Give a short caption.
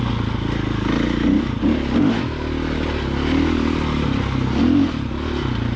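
Dirt bike engine running under way.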